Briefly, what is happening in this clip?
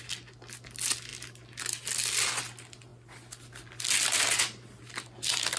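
Thin Bible pages being leafed through and turned.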